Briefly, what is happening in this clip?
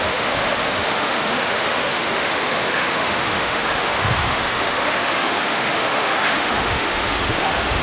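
Mountain creek running over rocks and boulders.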